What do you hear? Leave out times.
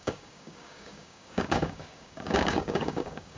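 Irregular clicks, knocks and rattles of a camera tripod being handled and adjusted.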